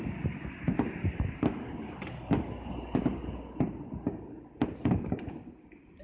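Aerial fireworks shells bursting: an irregular string of bangs, roughly two a second, each with a short rumble after it.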